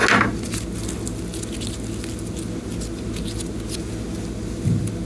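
Pink glitter slime being handled and squeezed: a sharp sticky crackle a little under half a second in, faint small clicks as it is worked, then two soft thuds near the end as it is set down in a glass tray.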